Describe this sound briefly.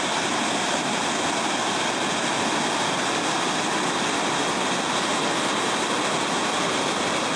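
South Umpqua River waterfall, water pouring over a wide sloping bedrock ledge: a steady, unbroken rush of falling and running water.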